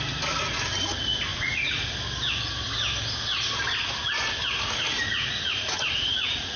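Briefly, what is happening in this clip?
Small birds chirping.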